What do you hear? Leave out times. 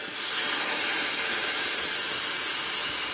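Oxy-fuel cutting torch hissing steadily as its flame cuts through rusted steel bolts.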